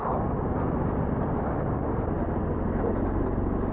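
Bajaj Pulsar NS200 single-cylinder motorcycle running at low speed, a steady mix of engine and road noise with no changes in pitch.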